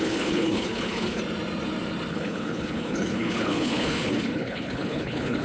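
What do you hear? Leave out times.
Heng Long M1A2 Abrams RC tank driving, a steady running hum whose pitch steps up and down as the throttle changes.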